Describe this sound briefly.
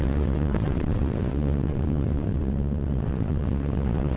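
Strong wind buffeting a camera microphone on a moving rider: a loud, steady rush.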